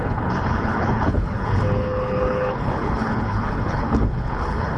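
Steady road and tyre rumble heard from inside a car driving on a highway. A car horn sounds once, a single steady note lasting just under a second, about two seconds in. Two brief knocks come at about a second in and again after four seconds.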